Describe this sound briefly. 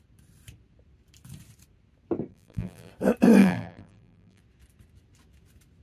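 Hobby knife cutting into a cardboard mailer: faint scratches and clicks.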